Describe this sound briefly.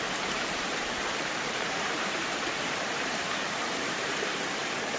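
Shallow river rushing steadily over rocks.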